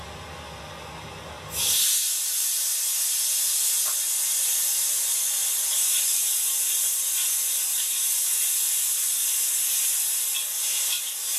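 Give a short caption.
Tomato slices hitting a hot oiled wok.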